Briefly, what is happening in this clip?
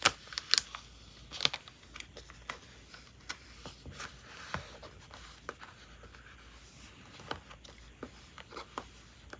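Washi tape and paper stickers being peeled, torn, crinkled and pressed down onto a journal page.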